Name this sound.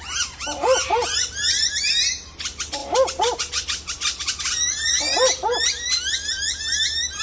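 owl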